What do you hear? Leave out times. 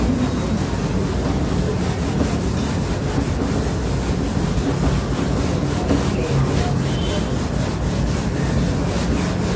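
A cloth rubbing over a whiteboard, wiping off marker writing with steady rubbing.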